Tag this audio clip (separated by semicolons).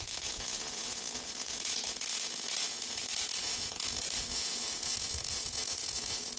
sparks; noise; crackling